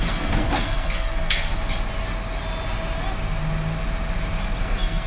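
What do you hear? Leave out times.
Diesel dump truck engine running as the emptied truck pulls away, a steady low rumble.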